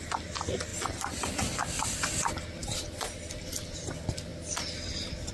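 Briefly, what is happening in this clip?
A dozen or more short, sharp kissing smacks, irregularly spaced, as a person kisses a border terrier's face.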